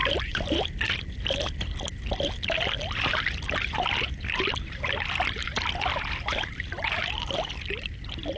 Underwater recording in Svratka river in Zidlochovice. I was recording in several different depths. It was from 3 meters to 10 centimetres. Temperature was -10 Celsius.
Jihomoravský kraj, Jihovýchod, Česko